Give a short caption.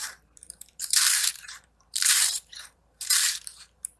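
Fresh cabbage being shredded against a boti, a fixed upright kitchen blade.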